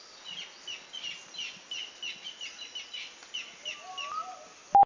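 Bird chirps repeating about three times a second, with a rising whistle-like call near the start and again near four seconds in. A short, loud beep-like tone cuts in about five seconds in.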